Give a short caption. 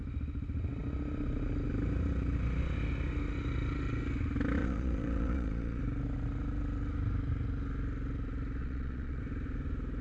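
Enduro dirt bike engine running as the bike is ridden over a rough dirt track, the throttle opening and closing.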